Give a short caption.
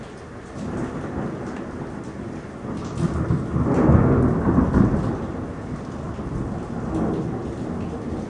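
A long rolling rumble of thunder over steady rain.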